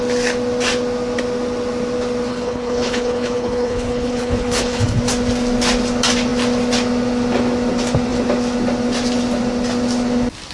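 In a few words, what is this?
machine hum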